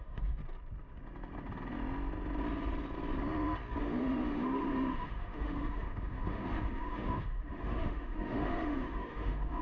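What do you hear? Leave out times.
Dirt bike engine running under a rider's throttle, its revs repeatedly rising and falling as it climbs and picks its way over rocky single-track.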